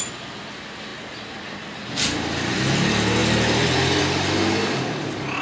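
A motor vehicle passes on the street: its engine and tyre noise come in suddenly about one and a half seconds in, peak in the middle and fade away near the end.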